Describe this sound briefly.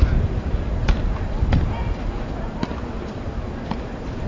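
Tennis balls struck by rackets and bouncing during a rally.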